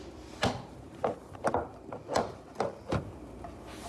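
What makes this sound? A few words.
kitchen utensils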